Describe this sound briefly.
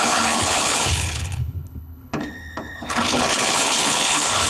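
Cordless 3/8-inch electric ratchet (Milwaukee M12.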